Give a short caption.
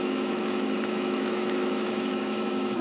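Tiger bean-to-cup coffee machine's pump humming steadily as it dispenses coffee into a paper cup.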